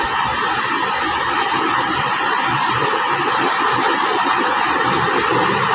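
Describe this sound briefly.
Steady, even background noise: a continuous hiss with no speech, unchanging throughout.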